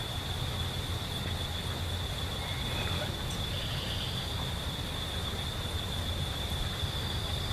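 Insects droning with a steady high-pitched buzz over a low background rumble; a second, shorter insect buzz joins about four seconds in.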